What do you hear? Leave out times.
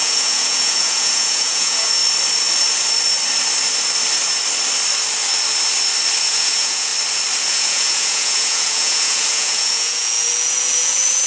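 Electric ducted fans of a large RC Dornier Do 31 VTOL model, eleven EDFs in all, running together with a steady high whine.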